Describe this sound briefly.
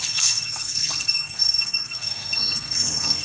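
A steady high-pitched insect drone in the background, with faint scattered rustles and clicks and a few brief high chirps.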